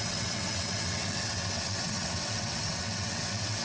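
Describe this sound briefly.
Stuttgart Engineering STV 130 small turboprop engine running steadily at low propeller speed, a high turbine whine over a steady low rumble.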